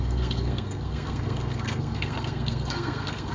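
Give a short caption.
Spaghetti sauce being stirred in a pot with a wooden spatula as milk goes in: wet liquid sounds with many small scattered pops, over a steady low hum.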